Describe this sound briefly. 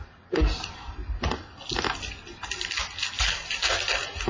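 Glossy trading cards being handled on a wooden table: a string of sharp clicks and taps.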